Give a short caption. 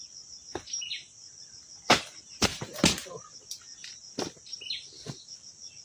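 Steady high buzz of insects, with about a dozen sharp chopping knocks at irregular intervals as a harvester's long-handled chisel hacks at oil palm fronds and fruit bunch stalks.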